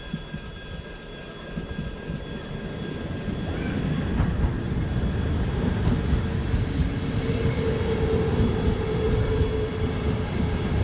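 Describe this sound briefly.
Two coupled ES1 Lastochka (Siemens Desiro RUS) electric multiple units passing close by.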